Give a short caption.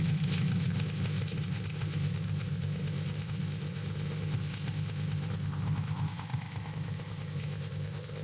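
1928 Henderson Deluxe motorcycle's air-cooled inline four-cylinder engine idling, just started from cold on half choke.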